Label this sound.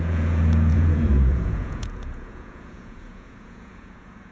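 rumble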